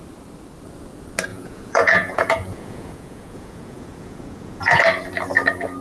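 Two short flurries of clicking and knocking, the first about one and a half seconds in and the second about four and a half seconds in, with a faint low hum after the second.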